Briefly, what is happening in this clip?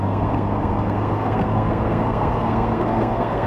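Car engine and tyre noise heard inside the cabin while driving, a steady low drone whose engine pitch slowly rises and falls.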